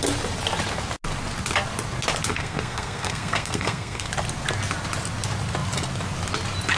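Mussel shells clicking and clattering against one another as they are picked up by hand and set down, an irregular scatter of sharp clicks.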